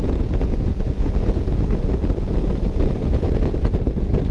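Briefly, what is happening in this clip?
Wind buffeting the microphone over the steady road rumble of a vehicle travelling at highway speed.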